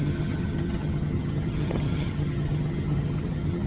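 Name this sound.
jet engine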